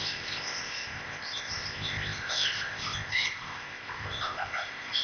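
Caged songbird chirping and twittering in quick short high notes, with a few clearer whistled notes near the end.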